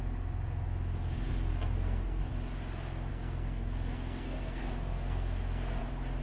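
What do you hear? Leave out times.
An engine on a fishing boat running steadily at a constant speed, a loud low drone with a slight rise and fall in loudness, with a few faint knocks from the catch being handled.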